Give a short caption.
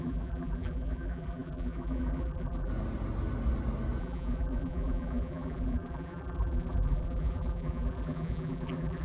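Scania P410 truck's six-cylinder diesel engine running steadily at low road speed, heard from inside the cab as a low rumble mixed with road and tyre noise.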